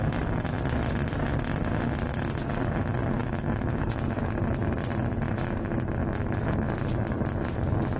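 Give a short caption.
Long March 6A rocket firing its core-stage engines and solid boosters through liftoff and ascent: a loud, steady, deep rumbling noise that holds level throughout.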